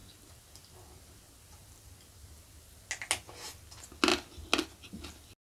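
Close-miked eating by hand: wet lip smacks and chewing clicks, with a run of sharp smacks from about two and a half seconds in, over a low steady hum. The sound cuts out for a moment near the end.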